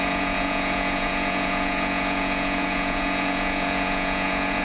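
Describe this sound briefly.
Formula First race car's air-cooled Volkswagen flat-four engine under full throttle, heard from on the car.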